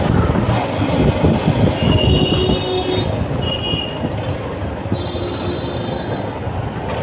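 Street traffic heard from a moving two-wheeler, a steady rumble of engines and wind. A vehicle horn beeps three times: a blast of about a second, a short toot, then another blast of about a second.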